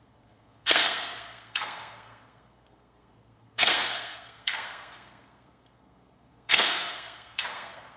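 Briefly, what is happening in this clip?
Airsoft designated marksman rifle firing single shots.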